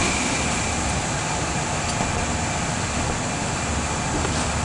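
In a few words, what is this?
machinery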